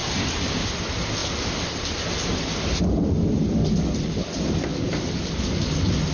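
Heavy rain pouring steadily onto a paved courtyard, with a sudden loud low rumble about three seconds in that fades over the next second or two.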